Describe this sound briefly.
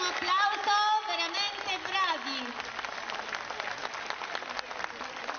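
Audience applause, many hands clapping steadily.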